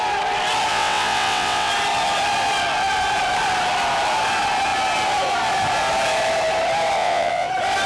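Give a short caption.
A team of soccer players yelling and cheering together in a long, sustained group shout of victory celebration.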